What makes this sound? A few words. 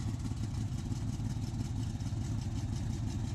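car engine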